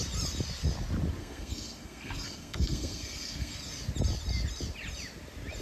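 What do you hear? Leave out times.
Small birds chirping repeatedly, over a low, uneven rumble with occasional thumps.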